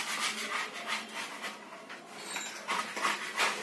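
Uneven rasping scrape strokes on a tiled surface, about two to three a second.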